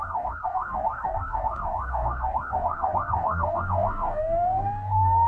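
Fire engine's siren heard from inside the cab, yelping fast at about four sweeps a second. About three-quarters of the way in it switches to a slow rising wail, over the low drone of the truck's engine.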